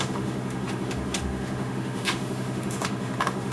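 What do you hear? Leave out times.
Scattered clicks and light knocks of plastic and metal parts and wire connectors being handled as a battery strapping tool is taken apart.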